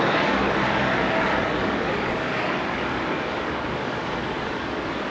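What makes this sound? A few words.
vehicle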